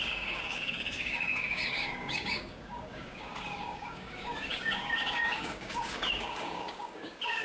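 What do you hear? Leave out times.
A songbird singing.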